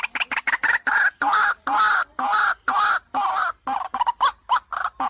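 White-breasted waterhens calling: a loud, unbroken run of short croaking notes, several a second, with longer notes in the middle. It is presented as a female calling a male, a lure call.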